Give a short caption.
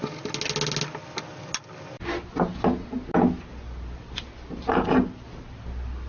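Metal parts of an old corded drill's gear housing being handled and set down on a wooden workbench: scattered knocks, clinks and rattles in irregular bunches, with quieter rubbing between them.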